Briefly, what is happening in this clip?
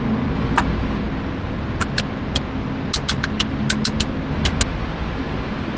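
A dozen or so small, sharp, irregular clicks and taps of a plastic card and packet against a plastic CD case, as powder is tipped out and worked on it, over a faint low hum.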